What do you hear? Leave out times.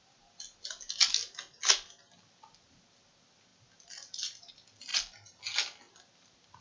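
Foil trading-card pack wrappers crinkling and tearing as packs are opened and the cards handled. The crackling rustles come in four clusters with pauses between them.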